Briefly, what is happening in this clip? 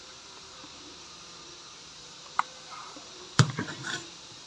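A few faint, sharp clicks of fingers tapping and handling a smartphone.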